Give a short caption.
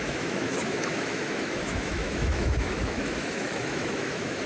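Steady rush of a river's current.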